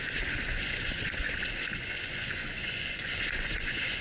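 Bicycles rolling along a dirt trail: a steady rushing hiss of riding over dirt and dry leaves, broken by a few sharp clicks and rattles from bumps in the trail.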